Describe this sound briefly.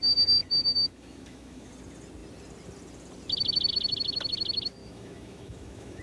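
Songbirds singing in separate phrases.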